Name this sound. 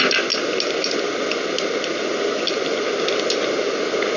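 lock mechanism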